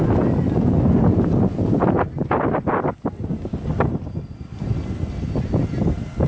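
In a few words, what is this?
wind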